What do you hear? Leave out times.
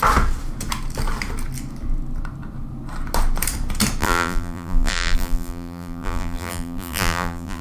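Trading cards and their packaging being handled.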